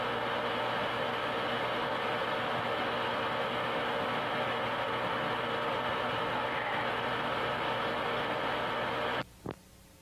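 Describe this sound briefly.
Steady hiss and hum with no distinct events.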